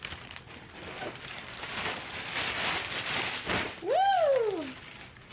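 Plastic mailer and clear plastic product bags rustling and crinkling as a package is opened and its contents pulled out. About four seconds in, a short vocal exclamation rises and then falls in pitch.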